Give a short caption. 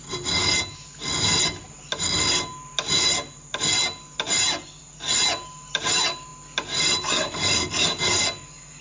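A hand smooth file stroking along the edge of a metal plate clamped in a bench vise.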